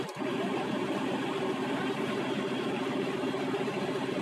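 Off-road 4x4's engine running steadily, one even engine note that holds without revving.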